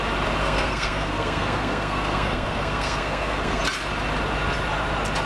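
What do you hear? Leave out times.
Steady low machinery hum and rushing noise from the SS Badger car ferry, a coal-fired steamship, held at its dock, with water churning beside the hull.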